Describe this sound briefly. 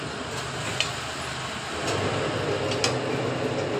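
Motorized scroll-bending machine running with a steady mechanical hum.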